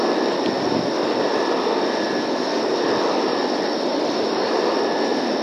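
Steady rushing noise with a faint, thin high whine running through it.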